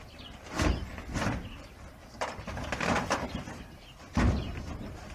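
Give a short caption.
Irregular knocks and clanks from corrugated metal roofing sheets as a solar panel is handled and shifted on them. About five separate thumps.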